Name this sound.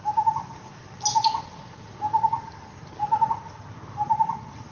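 bird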